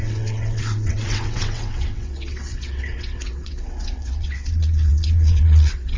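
Litter of Catalan sheepdog puppies lapping and smacking at gruel in a stainless steel feeding pan, weaning onto their first soft food: a busy patter of small wet clicks and slurps, over a low rumble that swells about four and a half seconds in.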